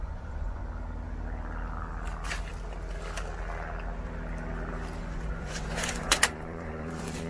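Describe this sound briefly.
A steady low machine hum, with a few short sharp clicks over it.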